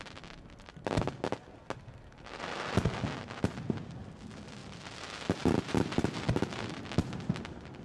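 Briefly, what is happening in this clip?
Ikebun aerial firework shells bursting in sharp bangs, some single and some in quick rapid-fire clusters. Between the clusters come stretches of steady rushing hiss.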